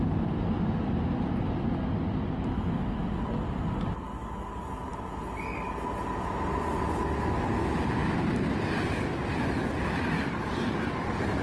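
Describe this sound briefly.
A TransPennine Express Class 185 diesel multiple unit runs along the platform, its underfloor diesel engines and wheels making a steady low rumble that fades.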